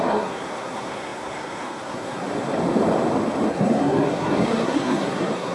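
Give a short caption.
Rolling thunder over steady rain.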